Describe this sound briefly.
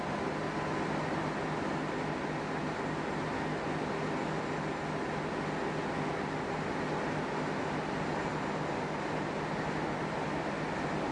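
Ship's diesel main engines running steadily in the engine room: a loud, even drone with a steady low hum that does not change.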